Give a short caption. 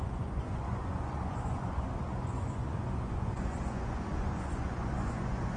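Outdoor ambience: a steady low rumble.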